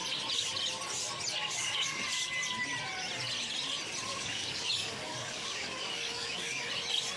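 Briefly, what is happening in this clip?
A dense chorus of many small caged birds chirping and twittering at once, fast and unbroken throughout.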